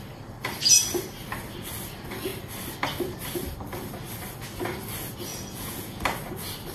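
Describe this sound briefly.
Hands rolling a log of soft bun dough back and forth on a silicone pastry mat: a soft, steady rubbing and shuffling, with a few light taps.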